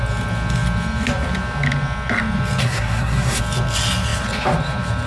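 Kitchen knife cutting a ripe mango on a plastic cutting board, with three sharp knocks against the board, over a steady electrical hum.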